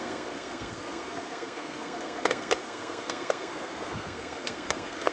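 Sharp clicks and knocks of a table fan's plastic base and tools being handled, two loudest about two and a half seconds in and a few lighter ones near the end, over a steady hiss.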